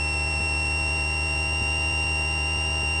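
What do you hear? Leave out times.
Steady drone of a light training aircraft in flight, heard through the headset intercom.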